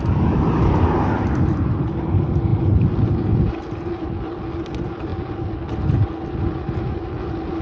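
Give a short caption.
A vehicle running with a steady hum over continuous traffic-like noise.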